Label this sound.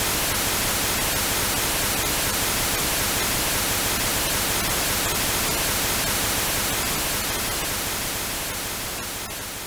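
pink noise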